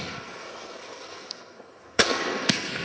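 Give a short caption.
Weco 'Cogan' fireworks battery (cake) firing shot after shot.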